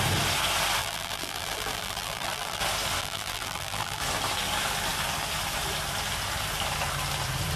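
Parshe fish frying in hot mustard oil in a kadai: a steady sizzle that eases off slightly toward the end.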